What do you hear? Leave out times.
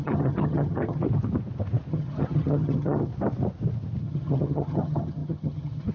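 Wind buffeting the microphone, a continuous low rumble broken by irregular gusty thumps.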